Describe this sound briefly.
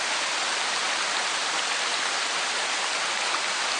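Steady rain falling, an even hiss with scattered tiny drop ticks.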